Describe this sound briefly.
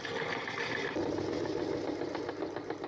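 Motor-driven meat grinder running with a fast, even pulsing as it grinds crunchy cookies.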